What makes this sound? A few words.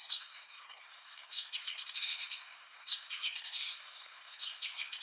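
bird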